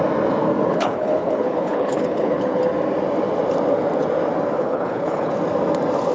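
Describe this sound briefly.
Blacksmith's coal forge fire under an air blast: a steady rushing of air through the fire, with a few scattered crackles and pops as sparks fly up.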